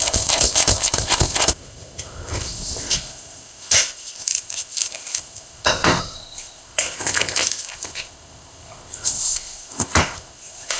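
Socket ratchet clicking rapidly for about two seconds as an E10 bolt on the EGR tube flange is backed out, then scattered metal clinks and taps as the loosened bolts and metal EGR tube are handled, a few clinks ringing briefly.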